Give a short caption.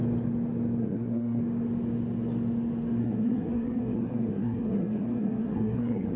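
Cabin noise of a McDonnell Douglas MD-83 airliner with its rear-mounted Pratt & Whitney JT8D turbofans at climb power, heard from a window seat. A loud, steady rushing drone with a constant hum tone through it.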